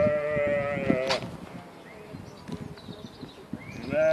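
Sheep bleating twice: a quavering bleat lasting just over a second, then a second, steadier and deeper bleat starting near the end.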